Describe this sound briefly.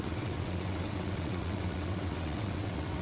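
Bharat Benz bus's diesel engine droning steadily, heard from inside the cabin.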